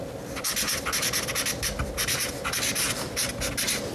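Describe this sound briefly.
Felt-tip marker writing on a large paper easel pad.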